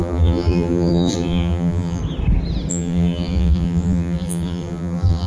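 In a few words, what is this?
birds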